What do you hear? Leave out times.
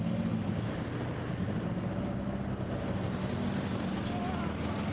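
Town street traffic: vehicle engines running and passing.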